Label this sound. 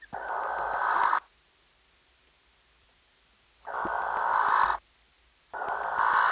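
barn owl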